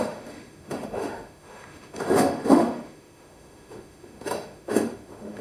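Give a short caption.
Small tin bowl scraping and clattering on a wooden floor as a puppy paws it out from under furniture, in about six separate bursts.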